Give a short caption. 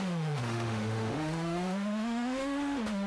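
Renault Clio rally car's engine at high revs, very loud.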